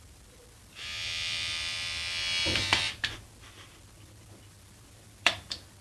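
Electric shaver buzzing for about two seconds, getting louder before it stops. A few short sharp knocks come before, during and after it.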